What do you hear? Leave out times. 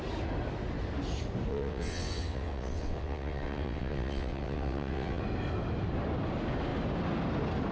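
Freight train cars rolling steadily past on the rails, a loud continuous rumble of steel wheels on track.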